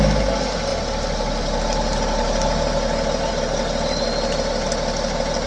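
BMW X5's M57 straight-six diesel engine just after start-up, heard at the tailpipe: loud at first, then settling within about a second into a steady idle.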